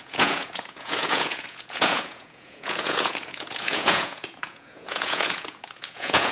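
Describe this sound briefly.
Sealed clear plastic bags of LEGO pieces crinkling as they are handled and set down one after another, in a series of rustles with short lulls between them.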